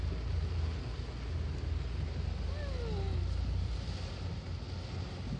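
Car cabin noise while driving on a wet highway in rain: a heavy, steady low rumble with an even hiss over it.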